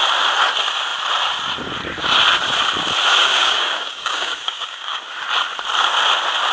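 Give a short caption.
Skis scraping and hissing over snow during a downhill run, the hiss rising and falling as the skier turns. A few short low rushes of wind over the microphone break in along the way.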